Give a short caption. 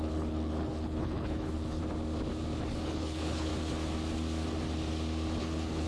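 Outboard motor running at a steady, even speed, pushing a small boat along a river, with wind on the microphone.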